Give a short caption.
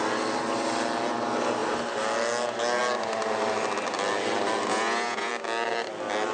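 Several racing snowmobiles' two-stroke engines running at high revs together, their pitch rising and falling as the sleds accelerate through the turns and pass.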